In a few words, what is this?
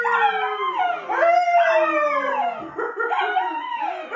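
dog howl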